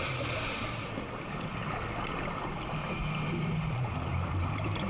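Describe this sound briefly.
Scuba diver breathing through a regulator, heard through the camera's underwater housing.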